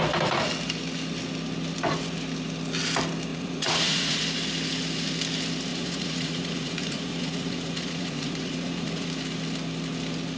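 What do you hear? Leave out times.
Egg-soaked bread frying in butter in a pan, a steady sizzle.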